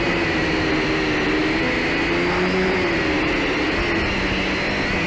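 Syma X5SC quadcopter's four motors and propellers whining steadily in flight, heard close up from its onboard camera, with several tones that drift slightly up and down in pitch as the motor speeds change.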